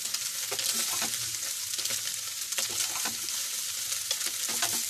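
Fried soya chunks sizzling in a little mustard oil in a nonstick pan, a steady hiss. A spoon scrapes and clicks against the pan several times as the golden-brown chunks are scooped out.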